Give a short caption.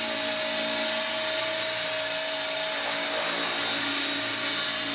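Thunder Tiger Innovator MD530 radio-controlled electric helicopter running: a steady high motor and gear whine with the rotor's hum beneath.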